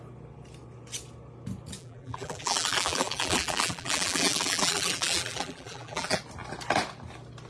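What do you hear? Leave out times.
Trading-card hanger box being torn open and its packaging crinkled.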